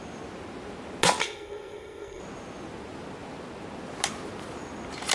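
A Daystate Red Wolf PCP air rifle shot fired at a squirrel on a feeder: a single sharp crack about a second in, with a fainter second crack just after it. Two shorter sharp clicks follow near the end.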